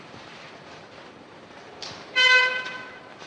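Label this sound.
horn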